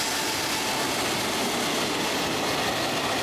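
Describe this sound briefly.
EF210 electric locomotive hauling a long container freight train passing at speed: a loud, steady rumble and rattle of wagon wheels on the rails.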